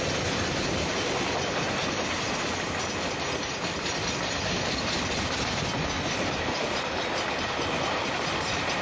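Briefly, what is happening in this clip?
A diesel locomotive's horn cuts off just as the sound begins.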